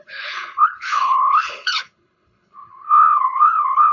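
Pet rose-ringed parakeet chattering in squawky, speech-like calls for about two seconds, then, after a brief pause, a long warbling whistle that wavers up and down in pitch.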